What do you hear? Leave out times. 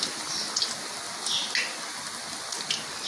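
Pakoras deep-frying in hot oil in a wok: a steady sizzle with frequent crackles and pops.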